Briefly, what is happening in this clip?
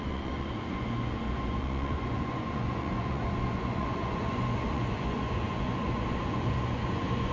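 Taiwan Railway EMU3000 twelve-car electric multiple unit pulling out of the station and accelerating past, its running noise growing steadily louder.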